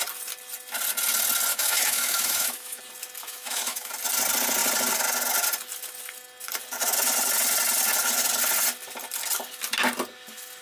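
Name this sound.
sandpaper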